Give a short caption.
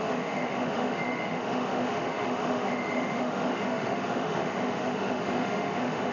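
RC model semi-truck's sound module playing a running diesel engine sound with a reversing beeper, a regular high beep repeating steadily while the truck backs its flatbed trailer.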